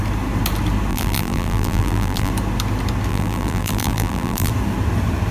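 Computer keyboard being typed on: a handful of irregular key clicks as a short command is entered, over a steady low hum.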